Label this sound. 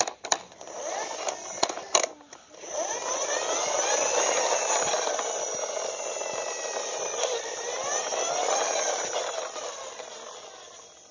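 toy truck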